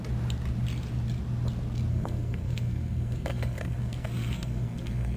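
Small die-cast toy cars clicking and scraping as they are picked up and set down on a wooden floor: a scattering of light clicks, the sharpest about two seconds in, over a steady low hum.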